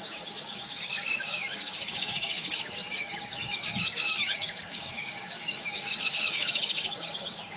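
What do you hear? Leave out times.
Birds calling outdoors.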